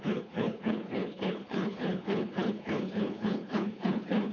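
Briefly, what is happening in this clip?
LMS 4F 0-6-0 steam locomotive working a passenger train.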